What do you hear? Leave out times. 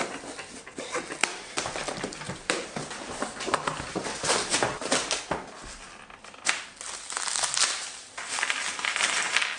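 Packaging being opened by hand: cardboard tearing and scraping with many small knocks.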